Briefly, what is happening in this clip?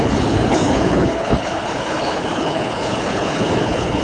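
Kawasaki R160 subway train pulling into an underground station.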